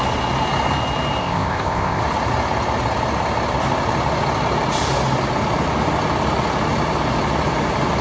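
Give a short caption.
Fire engine's diesel engine running steadily at idle.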